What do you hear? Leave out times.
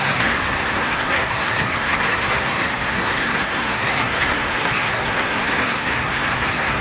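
Steady rushing noise without rhythm or breaks, with a faint low hum underneath.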